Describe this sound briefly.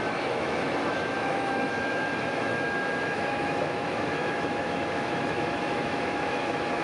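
Semboku Rapid Railway 3000 series electric train running at speed, heard from the leading car.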